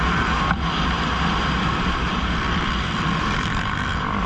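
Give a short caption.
Kawasaki KX250F motocross bike's single-cylinder four-stroke engine, heard from on board, revving up and down without a break as it is ridden hard around the track.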